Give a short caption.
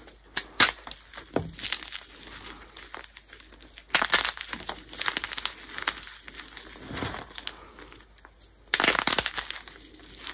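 Pasted gym chalk blocks crushed and crumbled by hand: dry crunching and crackling as the hard chalk breaks between the fingers, with a softer powdery rustle of crumbs. The crunches come at irregular intervals.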